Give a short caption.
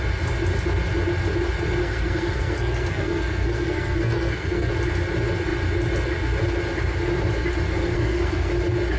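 Sunlu Terminator 3 FDM 3D printer running mid-print: its fans and stepper motors make a steady hum with a thin constant whine above it.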